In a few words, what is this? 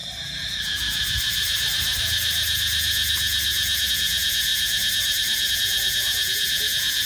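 insects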